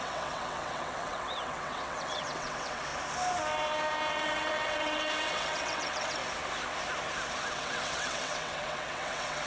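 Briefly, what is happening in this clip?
Long passenger train rolling away on the track, a steady noise of wheels on rail.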